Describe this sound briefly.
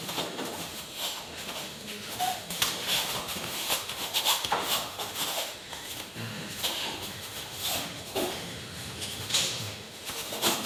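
Irregular scuffs and slaps from two grapplers' bare feet shuffling on foam mats and their hands gripping and slapping at each other in a standing clinch, with a few short vocal sounds.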